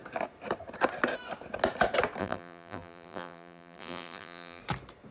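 A trading-card blaster box and its packs being handled and opened: a quick run of clicks and taps, the loudest about one and a half seconds in, then a short rustle of packaging and one more click.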